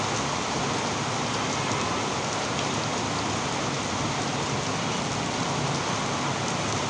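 Steady rain falling, an even continuous hiss of rain on the ground and surroundings.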